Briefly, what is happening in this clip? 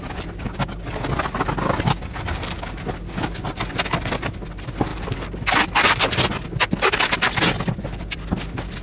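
Packing sounds.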